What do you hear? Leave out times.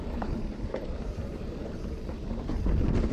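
Mountain bike rolling down a rough dirt and rock trail: tyres crunching over loose ground, with the bike clattering and rattling over bumps.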